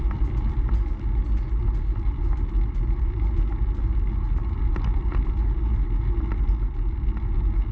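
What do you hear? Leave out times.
Steady wind rumble on a bike-mounted action camera's microphone while riding a road bike at speed.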